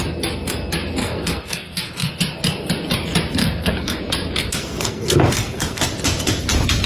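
A small dog's claws clicking quickly and irregularly on a hardwood floor as it trots and prances, with one louder knock about five seconds in.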